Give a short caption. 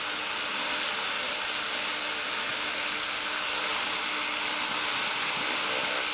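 Align T-Rex 500 electric RC helicopter running, its brushless motor and drivetrain giving a steady high whine over the rush of the spinning rotor blades.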